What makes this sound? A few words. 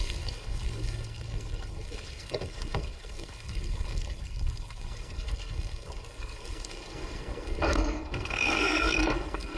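winch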